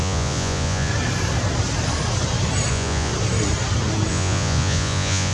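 Steady low rumble with an even hiss over it, outdoor background noise with no distinct events.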